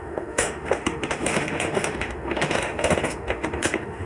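Plastic treat pouch crinkling and rustling as it is handled, in quick irregular crackles and clicks that grow busier near the end.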